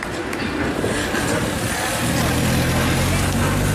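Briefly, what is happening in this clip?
Road racing bicycles passing close by at speed, with a few sharp clicks over tyre and wind noise.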